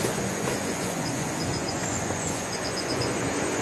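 Insects chirping: a steady high thin buzz with short pulsed chirps in small groups of four or five, repeating every second or so. A brief click at the very start.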